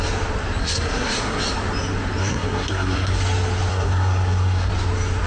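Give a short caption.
Steady low engine hum of road traffic, with a continuous street-noise background.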